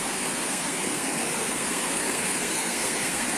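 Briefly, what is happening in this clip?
Shallow rocky stream rushing over stones, a steady rush of water.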